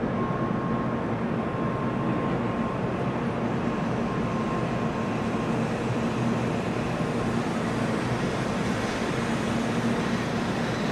Shin-Kobe Station - Shinkansen platform
Waiting for the Shinkansen Hikari to Nagoya.
Recorded with Olympus DM-550.
近畿地方, 日本, 9 November 2019